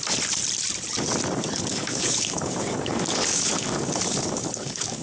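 Sea water lapping and splashing against a kayak hull, an irregular run of small splashes and drips.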